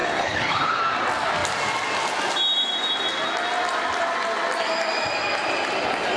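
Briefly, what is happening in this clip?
Echoing hubbub of players' and spectators' voices in a large sports hall during a volleyball rally, with the ball being struck now and then.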